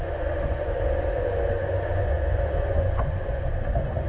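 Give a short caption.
Suzuki Jimny JB74 driving off road on a rough track: a steady rumble of engine and tyres, with a handful of short knocks and rattles from the bodywork.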